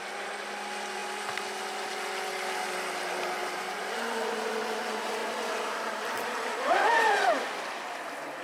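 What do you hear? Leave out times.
Radio-controlled speedboat's motor running steadily across the water, with three louder throttle bursts whose pitch rises and falls.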